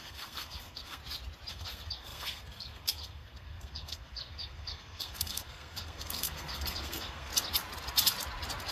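Shock-corded tent pole sections clicking and rattling against each other as a folded pole bundle is pulled out and opened, with some rustling. The clicks come thicker and louder in the second half, over a low steady rumble.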